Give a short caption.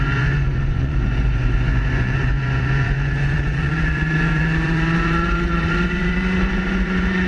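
Vortex ROK two-stroke kart engine at full race pace.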